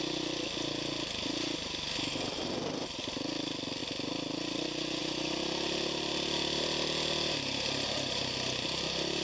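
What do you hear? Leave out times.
Trail motorcycle engine running as it is ridden, its note rising and falling with the throttle.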